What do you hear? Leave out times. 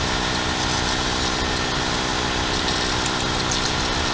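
Steady low hum with faint hiss, the background noise of a recitation recording between phrases.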